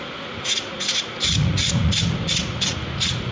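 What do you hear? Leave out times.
Hand ratchet clicking as T30 Torx bolts are backed out of a high-pressure fuel pump.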